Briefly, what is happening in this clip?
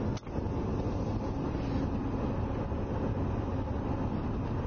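Ford patrol vehicle's engine and road noise heard inside the cabin as it pulls away and accelerates.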